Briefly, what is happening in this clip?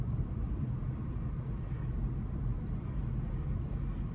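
Steady low road-and-wind rumble of a car driving at city speed, heard from inside the cabin with the windows open.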